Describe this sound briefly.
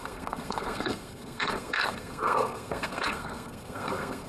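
Footsteps of hiking boots on rock and loose stones.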